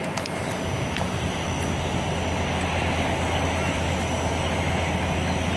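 Airbus A350-941 jet engines running at taxi power as the airliner rolls past: a steady low rumble that grows a little louder about half a second in.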